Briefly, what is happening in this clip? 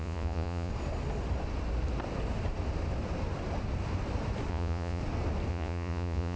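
Street ambience on a walk.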